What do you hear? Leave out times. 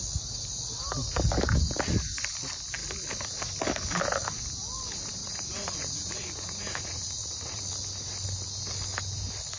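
Footsteps on grass and irregular knocks from the handheld phone as the person filming walks, over a steady high chorus of crickets. A faint child's voice calls now and then.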